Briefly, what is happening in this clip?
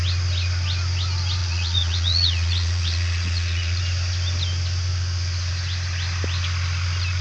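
Small birds chirping.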